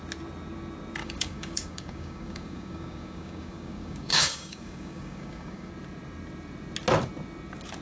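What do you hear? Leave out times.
3D-printed airsoft derringer firing: sharp snaps.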